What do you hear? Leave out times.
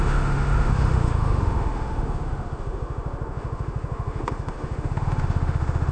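Motorcycle engine running while riding slowly.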